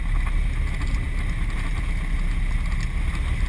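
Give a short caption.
Hopped-up four-cylinder engine of a 1929 Ford Model A coupe, fitted with twin Stromberg carburettors, running as the car is driven, heard from inside the cabin as a steady low rumble.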